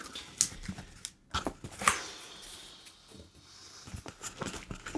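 Cardboard packaging being handled and opened: scattered taps and knocks, with a short rasping rip about two seconds in.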